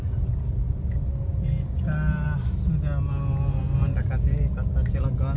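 Steady low rumble of a car's engine and road noise heard from inside the cabin while driving in traffic, with a voice talking over it in the middle.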